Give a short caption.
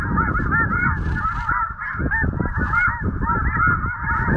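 A constant chorus of snow goose calls, many overlapping honks.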